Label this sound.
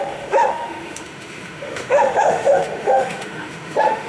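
dog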